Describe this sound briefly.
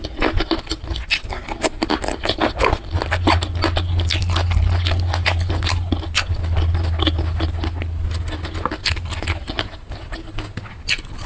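Close-miked chewing of a mouthful of food, a steady run of wet mouth clicks and small crunches.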